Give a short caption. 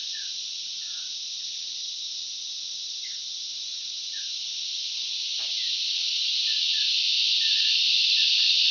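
A loud chorus of cicadas droning without a break.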